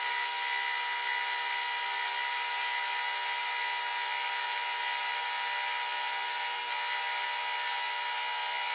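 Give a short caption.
Milling machine running with a roughing end mill skimming a face of a 5/8-inch aluminium bar, a steady machine hum and cutting noise.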